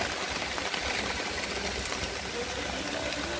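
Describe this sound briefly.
Steady rain falling on the lake around a covered wooden boat, heard as an even hiss of water.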